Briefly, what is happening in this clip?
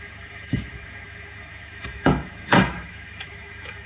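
Knocks and clunks of a wooden base board and metal rods handled on a wooden workbench as the rods are fitted into plastic pipe holders.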